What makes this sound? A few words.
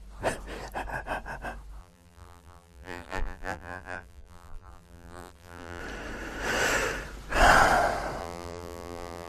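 dog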